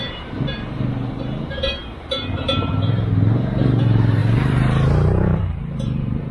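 Off-road 4x4's engine pulling under load on a rough track, growing louder in the middle and easing off toward the end, with scattered light metallic clinks.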